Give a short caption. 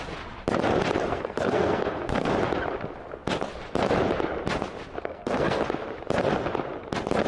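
Weco Big Surprise firework battery firing shot after shot.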